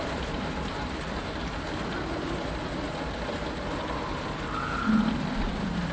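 Steady rain pattering on a starfighter's cockpit canopy, with a low rumble underneath. A brief louder sound rises out of it about five seconds in.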